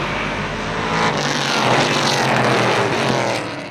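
A pack of stock cars racing past on a paved track: the engines build to a loud pass about one and a half seconds in, their pitch falling as they go by, then fade away.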